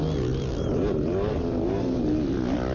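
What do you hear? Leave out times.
KTM 250 SX two-stroke motocross engine racing, revving up and dropping again and again as the rider works the throttle and gears over the track.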